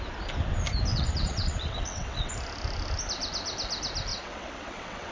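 A shallow stony stream running steadily, with a songbird singing a phrase of separate high notes from about half a second in that ends in a fast trill.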